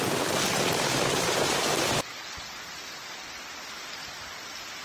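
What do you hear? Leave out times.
Hailstorm: hail and heavy rain falling hard in a steady, dense rush of noise.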